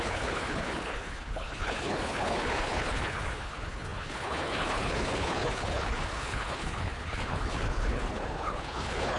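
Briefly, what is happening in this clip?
Mediterranean surf washing onto a sandy beach.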